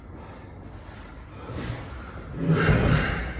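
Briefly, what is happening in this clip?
Heavy, panting breaths from someone recovering between workout efforts.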